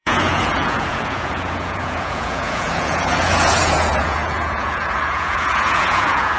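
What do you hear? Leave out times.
Steady highway traffic and road noise.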